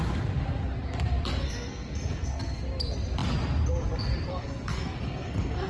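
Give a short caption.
Volleyballs being hit and bouncing on a hardwood gym floor during a spiking drill.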